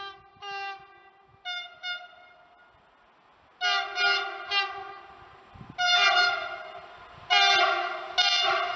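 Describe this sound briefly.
Electric freight train passing close at speed, a steady rush of wheels on rails that fades away. After a short quiet, an approaching locomotive sounds its horn in a long run of short blasts.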